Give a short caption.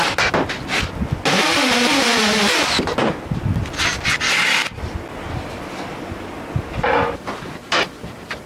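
Cordless drill run in a string of short bursts, drilling holes and driving screws, with quieter gaps between.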